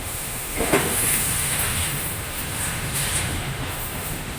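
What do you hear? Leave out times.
Passenger coaches of an arriving train rolling past at low speed.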